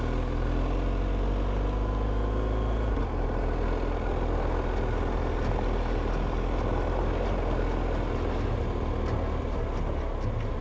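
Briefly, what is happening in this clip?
BMW R1250 GS Adventure's boxer-twin engine running steadily under way on a wet dirt and gravel road, its pitch shifting a little with the throttle. It is mixed with a steady rush of wind and tyre noise.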